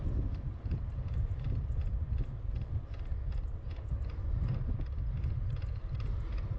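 Wind buffeting the microphone of a camera on a moving bicycle: a steady low rumble, with faint rapid ticking throughout.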